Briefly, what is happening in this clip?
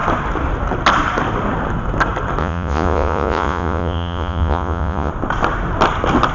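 Inline hockey in play.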